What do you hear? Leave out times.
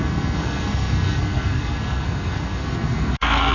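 Engine of a portable flood-water pump set running steadily and loudly, with a constant low hum.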